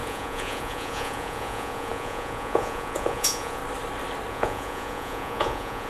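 Chili sambal sizzling in oil in a frying pan as a wooden spatula stirs it, with about five sharp scrapes and taps of the spatula against the pan in the second half. The sambal is being cooked until fully done.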